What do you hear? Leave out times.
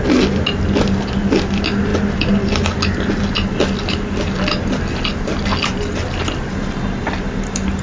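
Close-miked biting and chewing of a KFC Double Down burger, its crispy fried-chicken breading crunching and crackling in the mouth.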